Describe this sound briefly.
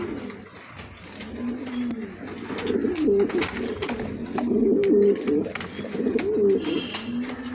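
Pigeons cooing: many repeated rising-and-falling coos, one after another.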